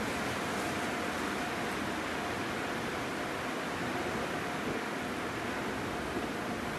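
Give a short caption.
Conveyor car wash tunnel equipment running.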